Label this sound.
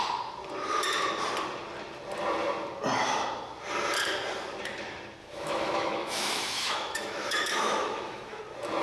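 cable machine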